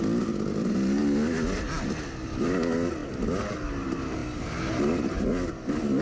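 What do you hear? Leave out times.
Yamaha YZ250 two-stroke dirt bike engine revving up and down with the throttle under a riding rider.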